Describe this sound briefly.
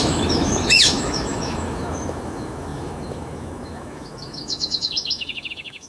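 Small songbirds chirping outdoors.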